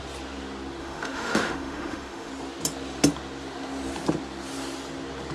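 Several light clicks and taps of hard plastic card holders being set down and shuffled into a row on a tabletop, over a steady low hum.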